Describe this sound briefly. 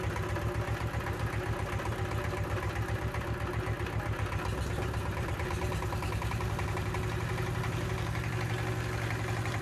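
Used Changchai 12 hp single-cylinder diesel engine running steadily with an even, rapid knocking beat.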